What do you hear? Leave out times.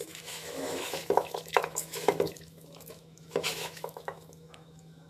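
Raw chicken, onion, tomato and carrot being mixed by hand in a rice cooker's metal inner pot: irregular knocks and clatter against the pot, over a steady low hum.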